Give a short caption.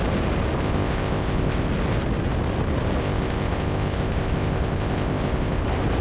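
Steady rumble of wind on the microphone over the road noise of a moving vehicle, unchanging throughout.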